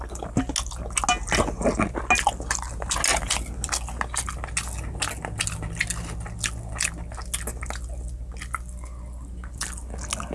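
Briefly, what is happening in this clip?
A person eating oyster soup with rice close to the microphone: steady wet chewing and lip-smacking clicks, with a few louder sips from the spoon.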